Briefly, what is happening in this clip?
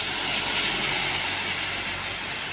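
Road traffic passing: a motorbike approaching.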